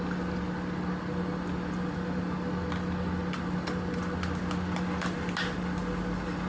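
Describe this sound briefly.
A steady low electrical hum of room machinery, with a few light clicks of a spoon and fork against a plastic food container.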